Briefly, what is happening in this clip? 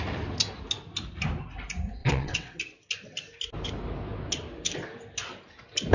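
Rottweiler puppies' paws and claws clicking and knocking on wooden steps and a bench: a quick, irregular run of sharp taps.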